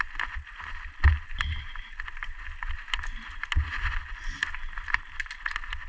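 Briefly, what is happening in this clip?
Mountain bike rolling fast down a loose gravel trail: steady tyre hiss and crunch on the stones, broken by frequent knocks and rattles over bumps.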